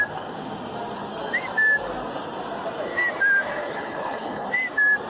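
A short two-note whistle, a quick rising note followed by a lower held one, repeating about every second and a half over the steady hubbub of a busy shopping mall.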